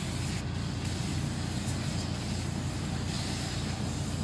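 Motorised sprayer running steadily, a low hum under the even hiss of a hose-fed spray gun misting nutrient solution onto grape bunches.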